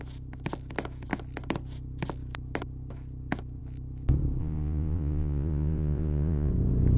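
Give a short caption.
A run of sharp clicks over a low steady hum.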